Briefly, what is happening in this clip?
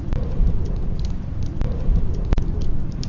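Wood fire crackling with many small, sharp pops, over a low rumble of storm wind that rises and falls.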